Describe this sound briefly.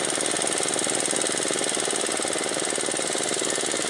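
A small engine running steadily with a fast, even knocking beat.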